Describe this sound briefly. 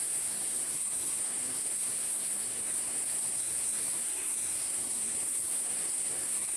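Steady, high-pitched insect chorus droning without a break, with a few faint chirps scattered through it.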